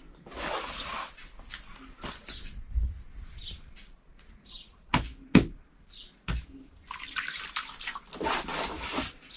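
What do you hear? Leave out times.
Hands kneading wet bread dough in a steel basin: irregular squishing and slapping, with water sounds as the hand is dipped in a bowl of water, and a few sharp knocks.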